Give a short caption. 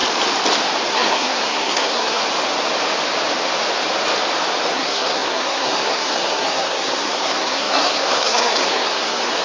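Fast mountain stream rushing over rocks and boulders, a steady, even roar of water. A few short clicks stand out.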